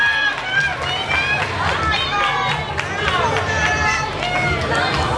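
Crowd of children and adults, many voices talking and calling out over one another at once.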